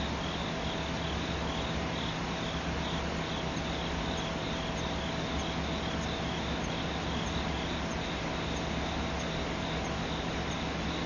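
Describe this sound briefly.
Standing electric train giving off a steady electrical hum from its onboard equipment, with a low rumble that switches on and off a few times. A fast, even high chirping, like insects, runs over it.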